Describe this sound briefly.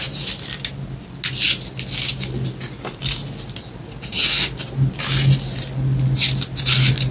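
Folded paper modules of a 3D origami figure rustling and scraping as they are slotted onto one another: faint, irregular, short crinkles.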